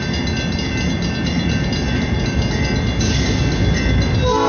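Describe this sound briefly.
A diesel locomotive's air horn sounds long blasts as the train approaches.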